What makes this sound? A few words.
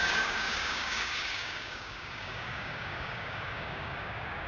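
jet aircraft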